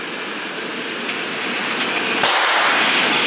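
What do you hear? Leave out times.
M1 Garand rifle in .30-06 fired in a string of shots, each echoing in an indoor range.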